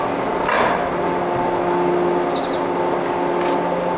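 Steady electrical hum of a stationary 115-series electric train, with one sharp clank a little under a second in and small birds chirping briefly past the middle.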